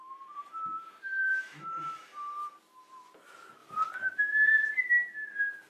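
A person whistling a short tune: one clear tone stepping up and down through a string of notes, then climbing to its highest notes near the end before dropping back.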